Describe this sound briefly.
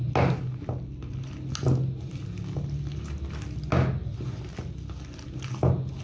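Boiled potatoes and cheese being mashed by hand in a bowl.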